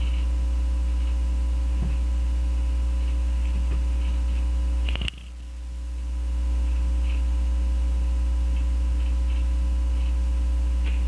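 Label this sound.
cat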